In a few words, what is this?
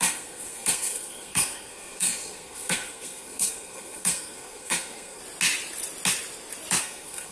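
knocking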